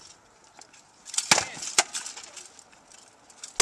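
Rattan swords striking wooden shields and armour in SCA heavy combat: a few sharp wooden cracks, a quick cluster about a third of the way in, another just after, and a single loud crack near the end.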